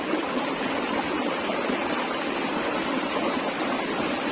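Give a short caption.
Water rushing over boulders in a rocky hill stream: a steady, even rush that does not change.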